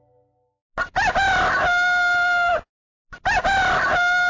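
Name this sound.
rooster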